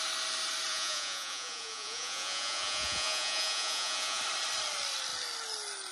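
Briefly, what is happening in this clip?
Hitachi G10SH4 100 V angle grinder running unloaded at a steady high whine.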